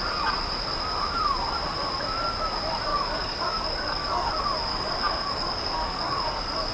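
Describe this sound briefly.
Rural outdoor ambience.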